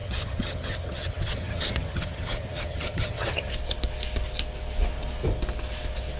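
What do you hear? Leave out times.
Hands handling and rubbing loose gold leaf flakes on a paper journal page: a dense, irregular run of light crinkling, crackling and scratching.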